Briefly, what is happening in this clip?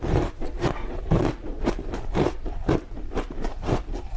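Close-miked chewing of big mouthfuls of crushed ice: a dense, irregular run of crunches and crackles, with a metal spoon scraping through the crushed ice in a plastic tub now and then.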